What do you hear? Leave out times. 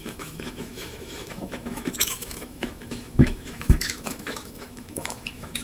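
Close-miked chewing of a sushi roll: soft wet mouth sounds with small clicks.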